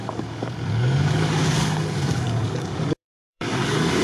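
Off-road 4x4's engine revving up and falling back twice as it works through deep mud and water, over a steady churning noise. The sound drops out completely for a moment about three seconds in.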